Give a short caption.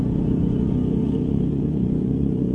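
Motorcycle engine running steadily while riding.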